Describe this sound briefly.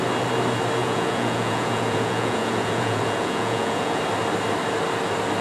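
Double-headed EF64 electric locomotives on an oil tank freight train slowing as they pull in, their running hum falling steadily in pitch.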